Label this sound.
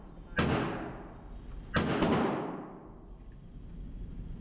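rifle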